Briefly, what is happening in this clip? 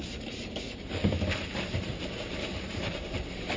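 Paper towel being rubbed over a wall and countertop: a soft, steady rubbing with a few light knocks.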